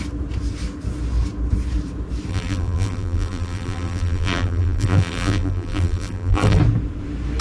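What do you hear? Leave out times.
Hands rolling and pressing bread dough on a floured countertop, with soft rubbing and light pats.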